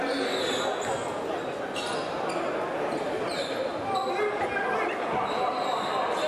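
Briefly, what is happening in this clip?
Basketball gym ambience: many voices of players and spectators talking and calling out, echoing in a large hall, with a basketball bouncing on the hardwood floor at intervals.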